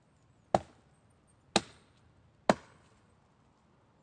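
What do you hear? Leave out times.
Axe chopping a branch laid across a fallen birch trunk: four sharp strikes of the blade into wood.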